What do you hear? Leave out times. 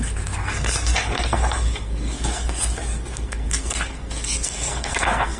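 Pages of a glossy magazine being turned by hand: paper rustling and crackling several times, each turn a short rustle.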